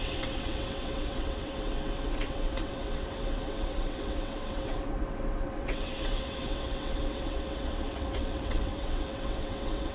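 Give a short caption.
Welding arc hissing steadily on a La Marzocco GB5 espresso machine boiler, laying build-up reinforcement weld over a hairline crack.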